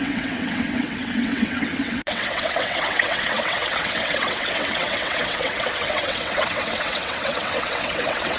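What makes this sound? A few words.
stream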